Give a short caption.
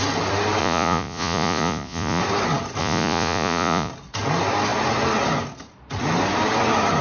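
Tefal electric mini chopper grinding toasted bread cubes into crumbs, pulsed on and off.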